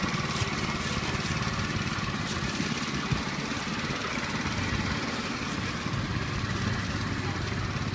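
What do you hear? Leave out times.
A small engine running steadily.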